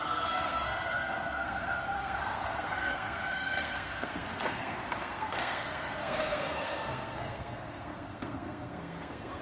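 Spectators' long drawn-out shouts and cheers in an ice rink, several voices held at once. Sharp knocks of pucks and sticks against the boards come about three and a half to five and a half seconds in.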